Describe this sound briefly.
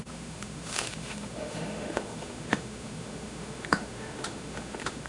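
Close-miked chewing with frequent sharp, wet mouth clicks and smacks, some of it a person biting into and eating a soft Twinkie sponge cake.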